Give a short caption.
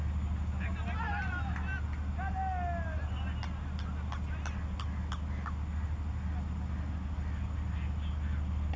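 Outdoor field ambience: a steady low rumble underneath.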